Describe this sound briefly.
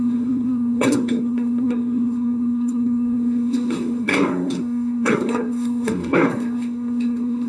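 Sheet-metal rear access panel of a refrigerator being fitted onto the cabinet: scattered sharp knocks and rattles as the metal panel meets the frame, about a dozen in all, over a steady low hum.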